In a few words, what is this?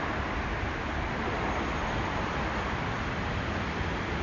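traffic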